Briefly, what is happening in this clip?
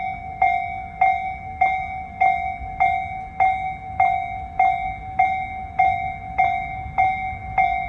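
Japanese level-crossing warning bell ringing in steady, evenly spaced strikes.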